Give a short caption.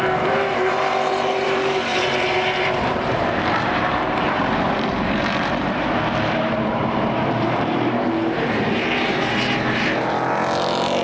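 A field of racing trucks running hard around a short asphalt oval, several engines at once, their pitch rising and falling as they circle.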